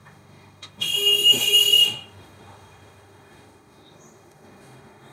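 A power nut-runner (impact wrench) spins up with a steady whine for about a second, starting about a second in, tightening a nut on the engine. A sharp click comes just before it, near the start.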